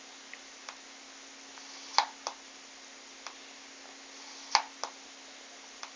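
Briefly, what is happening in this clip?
Faulty Belinea 19-inch LCD monitor clicking in a repeating pattern.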